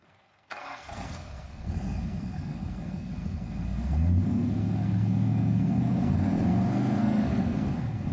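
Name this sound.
car engine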